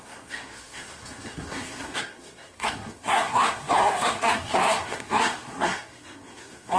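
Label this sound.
dog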